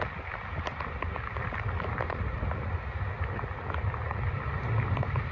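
Wind buffeting the microphone with rain falling, and scattered sharp ticks of raindrops striking.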